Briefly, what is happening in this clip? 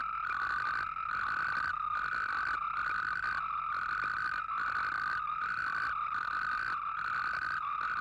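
Chorus of natterjack toads calling in steady, high-pitched trills.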